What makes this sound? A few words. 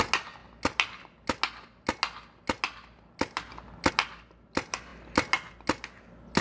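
paintball gun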